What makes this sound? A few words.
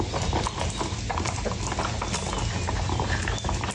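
kitchen utensils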